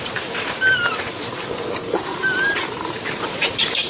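Two short, high calls from a macaque: the first about a second in falls slightly in pitch, the second a little past halfway rises. A few dry clicks or rustles come near the end.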